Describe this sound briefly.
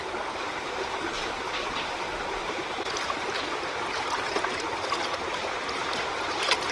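Shallow rocky stream flowing steadily, with scattered splashes and clicks from hands washing food in the water.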